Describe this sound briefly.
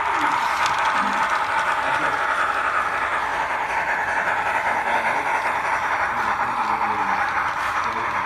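Brass model steam locomotive of a Canadian Pacific P2 2-8-2 Mikado running along layout track: a steady whirring noise of its motor, gearing and wheels on the rails, with faint voices in the background.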